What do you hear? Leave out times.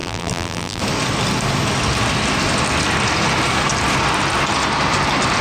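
Wind in a sandstorm, a steady hiss that grows slowly louder.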